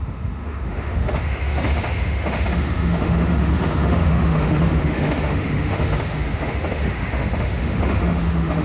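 NS ICMm (Koploper) intercity electric multiple unit passing close by, its wheels clicking over the rail joints over a steady low hum and rumble. It grows louder into the middle as the carriages go by and eases near the end.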